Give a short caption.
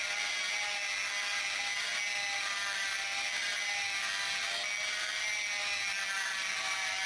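Dremel rotary tool whining steadily, turned up a little below full speed, with its bluestone grinding point smoothing the exhaust port of a Yamaha Blaster two-stroke cylinder. The pitch wavers slightly as the stone is rolled over the port surface.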